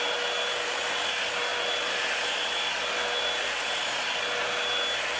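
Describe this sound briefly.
Revlon One-Step hair dryer brush running on its high setting.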